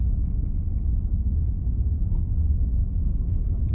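Vehicle driving slowly on a gravel road, heard from inside the cabin: a steady low rumble of engine and tyres.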